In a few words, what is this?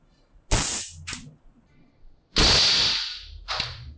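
gunshot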